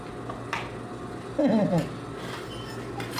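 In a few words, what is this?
overlock machine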